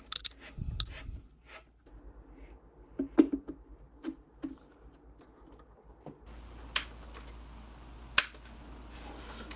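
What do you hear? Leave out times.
Irregular clicks, taps and light rattles of small metal parts, cable and tools being handled while working on a carbon mountain bike frame in a bike stand.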